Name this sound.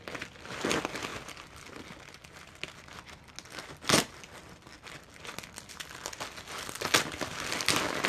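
bubble wrap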